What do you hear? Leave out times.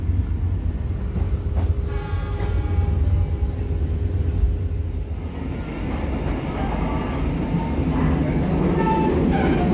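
Steady low rumble and running noise of a moving passenger train, heard from inside the carriage.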